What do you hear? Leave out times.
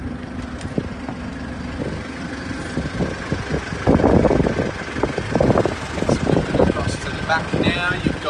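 A vehicle engine idling with a steady hum.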